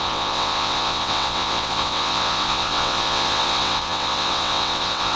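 Steady rush of airflow over a glider's canopy, heard from inside the cockpit, with a constant high hiss.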